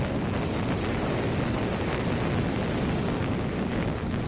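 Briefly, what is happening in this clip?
Road, engine and wind noise from a vehicle driving along a highway, picked up by a GoPro 7 mounted on it.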